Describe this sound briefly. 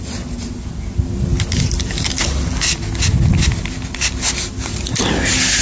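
Loose paper sheets rustling and crinkling as they are handled.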